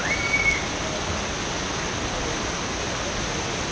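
Steady rush of water from a splash-pad fountain pouring over a slide dome into a pool. A brief high-pitched cry cuts in about half a second in.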